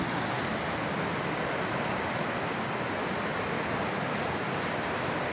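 Steady rushing of a fast-flowing river running over stones.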